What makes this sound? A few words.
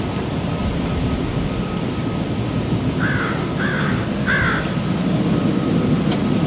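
crow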